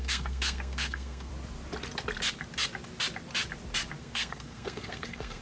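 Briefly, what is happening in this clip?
Makeup setting spray pump bottle misting the face.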